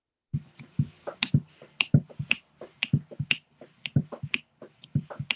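Metronome click from Finale notation software's playback, a sharp tick about twice a second, at the tempo of 120 set in the playback controls.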